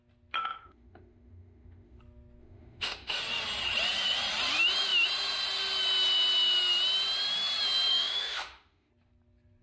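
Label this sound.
drill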